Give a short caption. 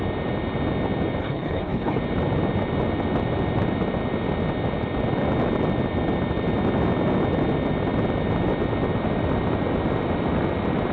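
Electric motor and propeller of a foam HobbyKing Fox model glider whining steadily under power, heard from on board the model, with heavy wind noise on the microphone.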